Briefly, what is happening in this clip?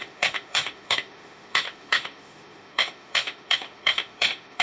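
Rubber brayer rolled quickly back and forth over tacky acrylic paint on a gel printing plate.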